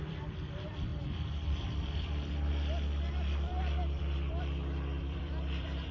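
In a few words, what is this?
engine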